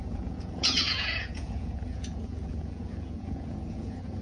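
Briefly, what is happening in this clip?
British Shorthair kittens meowing, about four short high-pitched calls.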